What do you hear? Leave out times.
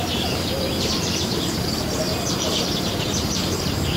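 Outdoor bird ambience.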